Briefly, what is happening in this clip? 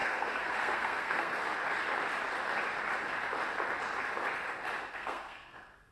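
Audience applauding.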